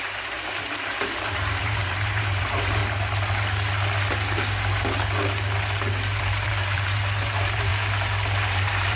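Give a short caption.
Chicken drumsticks deep-frying in hot oil in a karahi, a steady bubbling sizzle.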